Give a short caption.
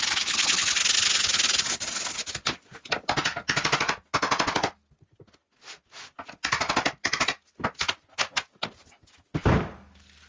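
Hand rubbing and scraping on a workpiece, like sanding, in irregular strokes.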